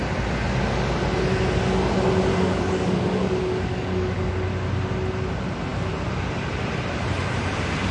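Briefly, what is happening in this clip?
Roadside traffic noise with a vehicle engine running: an even rush over a steady low hum.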